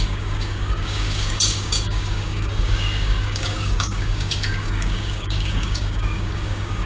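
Metal hand-press lemon squeezer clicking and clinking as a lemon is pressed, with juice dripping into a pot of soup; one sharp click about one and a half seconds in is the loudest. A steady low hum runs underneath.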